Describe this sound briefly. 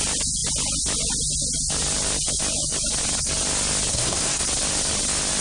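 Steady hiss and electrical mains hum of an old videotape soundtrack.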